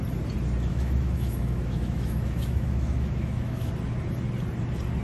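Steady low rumble of road-vehicle noise, with a few faint ticks over it.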